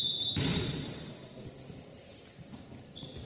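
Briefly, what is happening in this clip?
A volleyball bounced on a sports-hall floor.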